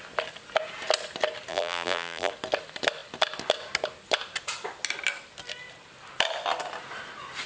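Food preparation: a run of sharp knocks, about three a second, for some five seconds, like chopping or pounding, then a rougher clatter near the end.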